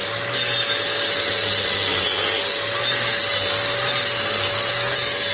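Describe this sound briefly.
Angle grinder in a dust shroud grinding a concrete floor.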